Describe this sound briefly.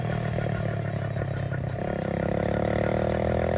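Vehicle engine pulling under way.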